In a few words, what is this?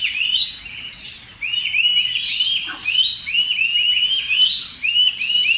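birds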